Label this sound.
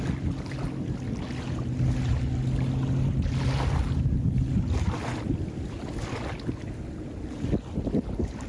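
wind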